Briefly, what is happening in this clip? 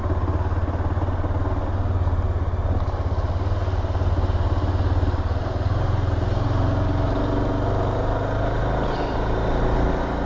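Motorcycle engine running under way while riding.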